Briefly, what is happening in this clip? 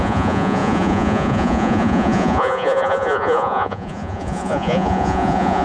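Steady road and engine noise heard inside a moving vehicle's cabin at highway speed.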